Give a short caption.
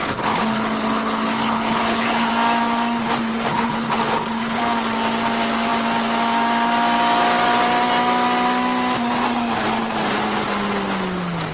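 Honda CRX race car's B20 VTEC four-cylinder engine heard from inside the cockpit, running hard at high revs.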